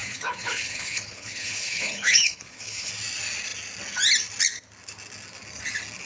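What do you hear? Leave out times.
Cockatiels calling and chattering.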